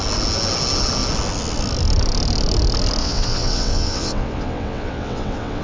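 Steady rushing noise of fast river water around a small fishing boat, with a low rumble underneath; about four seconds in, the high hiss drops away abruptly.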